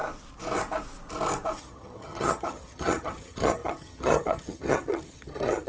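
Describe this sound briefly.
Scissors cutting through folded layers of printed cloth along a curved line.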